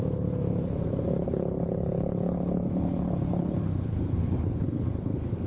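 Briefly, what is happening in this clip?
Motorcycle engine running while riding, over low road and wind rumble.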